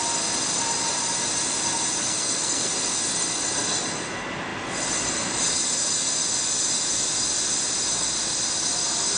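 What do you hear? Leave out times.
VTC60 CNC vertical lathe running with a wheel hub spinning in its chuck: a steady mechanical noise with high-pitched whining tones. The sound changes abruptly a few times.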